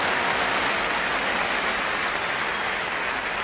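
Studio audience applauding after a joke, a dense crackle of many hands clapping that slowly dies down.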